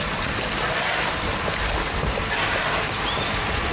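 A horse close to the microphone, breathing out in soft puffs about every second and a half, over a low steady rumble.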